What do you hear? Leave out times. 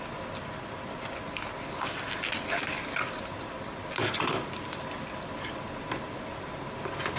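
Sticky slime being pulled out of a plastic dish and stretched by hand: scattered wet clicks and crackles.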